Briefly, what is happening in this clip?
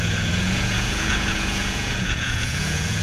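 Motorboat engine running under way.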